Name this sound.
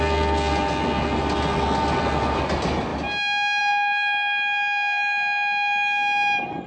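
train horn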